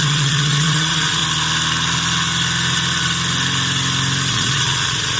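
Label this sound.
electric motor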